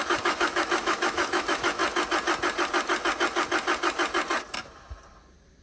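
Starter cranking a Toyota 22R-E four-cylinder engine for about five seconds with an even rhythmic chug. The engine never fires and the cranking stops abruptly: it fails to start because the engine has no spark.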